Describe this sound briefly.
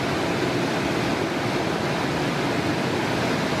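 Istobal M'Start rollover car wash running over a car: a steady rush of water spray and spinning brushes.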